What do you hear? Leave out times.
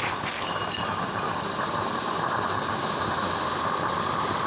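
Accucraft Edrig live-steam garden-railway locomotive running with a steady hiss of steam, growing louder as it comes closer.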